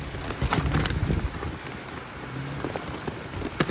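Off-road vehicle engines running at low speed, with wind buffeting the microphone and scattered knocks from tyres rolling over loose river rock.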